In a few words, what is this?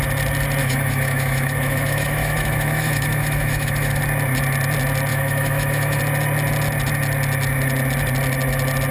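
vehicle engine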